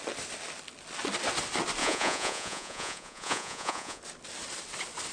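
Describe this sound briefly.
Plastic bag crinkling and rustling as it is shaken with pond smelt and frying powder inside, coating the fish.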